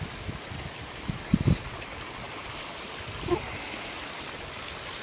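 Steady rushing of a mountain stream, with a few low thumps about one and a half seconds in.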